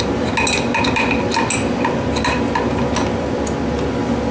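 Steel wrenches clinking against the collet nut of a CNC router spindle as the nut is tightened down on the collet and V-bit. There is a quick, irregular run of sharp metallic clinks through the first three and a half seconds, over a steady hum.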